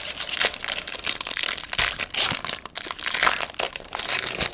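Foil wrapper of a 2015 Topps Triple Threads football card pack crinkling and tearing as hands peel it open: a dense, uneven run of crackles.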